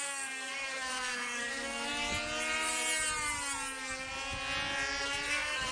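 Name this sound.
model airplane engine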